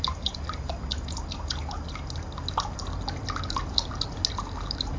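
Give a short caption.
Water dripping and trickling steadily, many small drips one after another over a low rumble.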